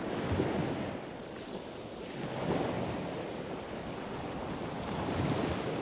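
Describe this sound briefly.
Ocean waves washing ashore.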